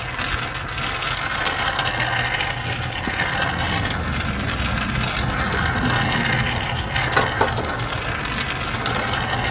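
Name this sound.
radiator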